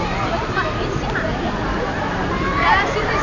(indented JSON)
{
  "title": "Ottignies-Louvain-la-Neuve, Belgique - Bois des Rêves swimming pool",
  "date": "2016-07-10 14:00:00",
  "description": "The Bois des Rêves swimming pool on a very busy sunday afternoon. It's full of people. Recorded with the wind in the woods.",
  "latitude": "50.66",
  "longitude": "4.58",
  "altitude": "70",
  "timezone": "Europe/Brussels"
}